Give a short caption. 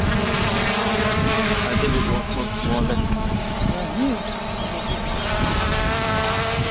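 Quadcopter drone hovering overhead, its propellers and motors giving a steady, high buzzing whine.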